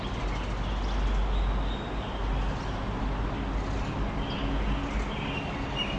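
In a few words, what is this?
highway traffic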